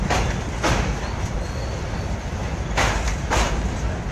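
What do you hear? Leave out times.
Freight train of open-top steel wagons rolling slowly past across a bridge: a steady rumble of wheels on rail, with sharp clacks in pairs as each bogie's two axles cross a rail joint.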